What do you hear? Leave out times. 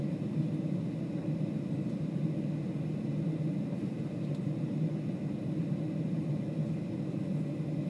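Steady low rumble of engine and air noise heard inside the cabin of a Boeing 737-800 on the ground, its CFM56 engines at low thrust.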